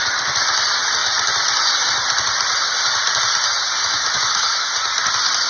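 HO scale model train running on track: a steady crackling hiss with many faint rapid clicks.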